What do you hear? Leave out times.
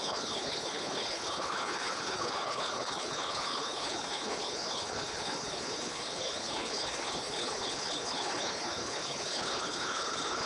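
Crickets chirping: a steady run of evenly repeating high-pitched pulses.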